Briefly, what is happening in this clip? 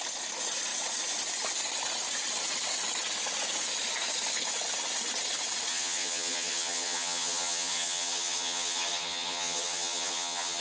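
Water pouring into a koi pond, a steady rushing splash.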